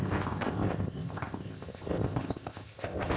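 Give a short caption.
Motorcycle riding at road speed, with wind buffeting the microphone over the engine and tyre noise.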